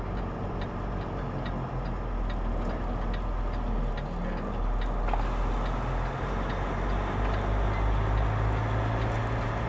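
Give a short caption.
Semi truck's diesel engine running at low speed, heard from inside the cab as the rig creeps forward.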